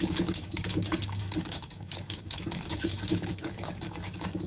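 A fork beating a thick gram-flour and cornflour batter in a ceramic bowl: quick, irregular clicking and tapping of the fork against the bowl, with the wet slap of the batter.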